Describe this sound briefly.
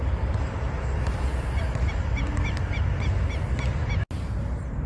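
Outdoor ambience with a steady low rumble on the microphone and small birds giving short, high chirps again and again.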